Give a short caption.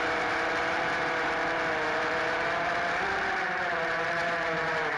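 DYS Samguk 2300KV brushless motors and propellers of an FPV racing drone, whining loudly as heard from on board.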